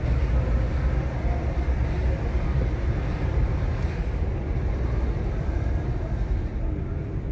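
A car driving along: steady engine and road noise with a low rumble.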